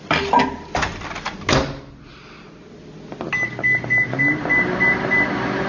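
Microwave oven being set and started: a few handling clicks and one sharp clack about one and a half seconds in, then a quick run of short high keypad beeps, and the oven starts running with a steady hum.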